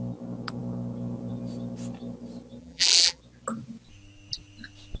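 A short, sharp breath sound about three seconds in, over a faint steady hum; a low steady buzz comes in for about a second near the end.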